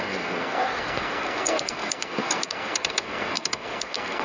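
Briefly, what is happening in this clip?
Ratchet strap being tightened down.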